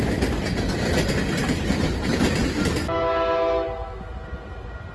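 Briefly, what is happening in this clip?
Union Pacific EMD SD40 diesel locomotives sound a multi-chime air horn: a short blast.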